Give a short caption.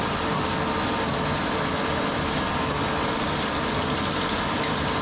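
Precision Matthews PM-25MV benchtop mill running steadily.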